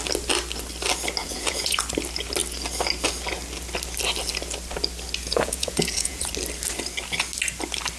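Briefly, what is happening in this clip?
Close-miked crunching and chewing of crispy fried chicken wings: irregular sharp crackles of the skin breaking as he bites and chews.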